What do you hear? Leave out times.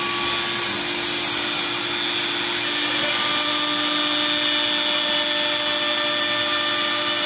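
CNC router spindle running steadily while its bit mills 1/2-inch MDF: a constant whine with the hiss of cutting.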